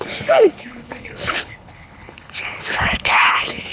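A short laugh about half a second in, then a breathy whisper near the end.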